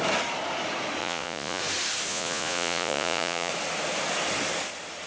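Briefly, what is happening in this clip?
A Railhead Treatment Train top-and-tailed by two Direct Rail Services class 66 diesel locomotives (two-stroke V12) running through the station at speed.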